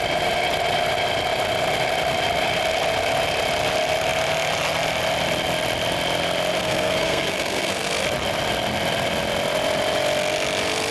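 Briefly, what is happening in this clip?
KTM Super Duke R's V-twin engine under way, its pitch falling and rising several times as the bike slows for and pulls out of the bends, over a steady rush of wind.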